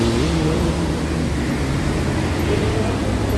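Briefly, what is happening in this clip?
Car-wash equipment running.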